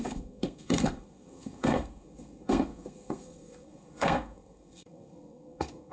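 Latches of a hard plastic rifle case snapping open one after another, then a louder hollow thunk as the lid swings open, the loudest sound here. Near the end come four quick light clicks about a third of a second apart.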